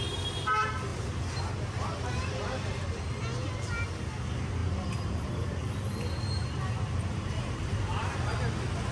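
Street traffic with a steady low rumble, and a vehicle horn sounding once, briefly, about half a second in. Faint voices in the background.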